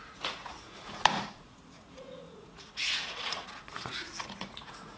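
Glossy pages of a hardback book being turned by hand: paper rustling with a sharp tap a little over a second in and a longer swish of a page about three seconds in.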